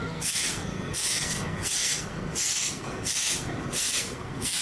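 A short hand broom sweeping a paved street in quick, even strokes: seven swishes, about three every two seconds.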